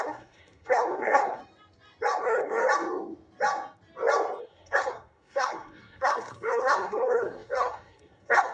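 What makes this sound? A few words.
dogs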